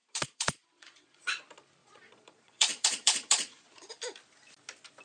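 Pneumatic nail gun firing nails into pine bench slats: about nine sharp shots at uneven spacing, with a quick run of four about two and a half seconds in.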